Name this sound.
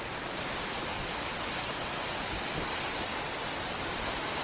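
floodwater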